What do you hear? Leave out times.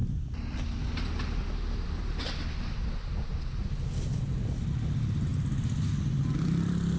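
Wind noise on the microphone of a camera riding on a moving bicycle, over street traffic.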